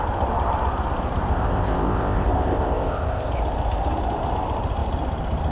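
Steady, loud vehicle noise: an even rushing sound over a constant low rumble, as of motorcycles on the move.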